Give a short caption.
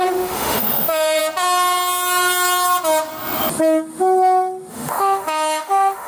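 Train horns edited one after another.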